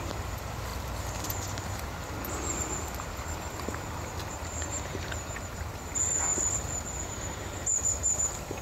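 Insects chirping in thin, high-pitched pulses, in several short bursts with the loudest about seven and a half seconds in, over a faint low rumble of outdoor background.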